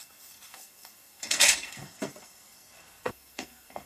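Camera tripod being handled and adjusted: a few separate clicks and knocks, the loudest a short rattle about a second in, followed by single sharp clicks.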